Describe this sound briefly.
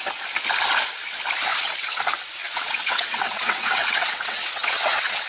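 Shallow muddy paddy water splashing and sloshing as a woven bamboo plunge basket is thrust down and lifted again and again while the fisher wades.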